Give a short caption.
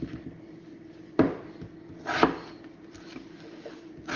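Kitchen knife chopping king oyster mushroom and peeled potato on a cutting board.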